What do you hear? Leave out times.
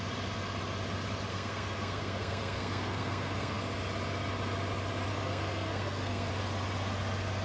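Heavy diesel engine of road-building machinery running steadily with a deep hum.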